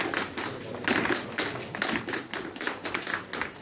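Irish set dancers' shoes tapping and stepping on a wooden dance floor: a quick, irregular run of sharp taps, about five or six a second.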